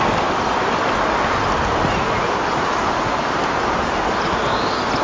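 Steady hiss of background noise with a few faint thuds.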